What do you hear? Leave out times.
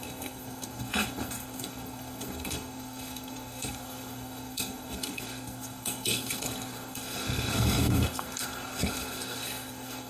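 Scattered clicks and light knocks of hands handling a cassette deck's circuit boards and chassis parts during reassembly.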